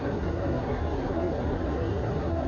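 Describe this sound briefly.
Montreal Metro rubber-tyred MR-73 train running steadily with a heavy low rumble, heard from inside the car as it comes out of the tunnel and runs into a station.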